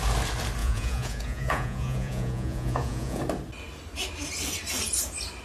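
Plastic bag rustling as frozen fries are shaken out of it into an air fryer basket, with a couple of light knocks. About two-thirds of the way through it gives way to quieter room sound.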